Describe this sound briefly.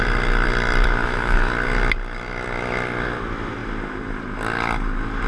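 Honda CT110 postie bike's small single-cylinder four-stroke engine running under load on a dirt track, its pitch rising and falling with the throttle.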